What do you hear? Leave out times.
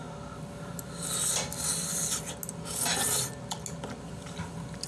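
A person slurping spoonfuls of potato sujebi (hand-torn dough soup) broth while eating: four short hissing slurps spread through, with a few sharp clicks in between.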